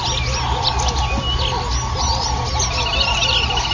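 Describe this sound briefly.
Wild birds chirping and calling in a busy chorus over a low rumble. A faint thin steady whine.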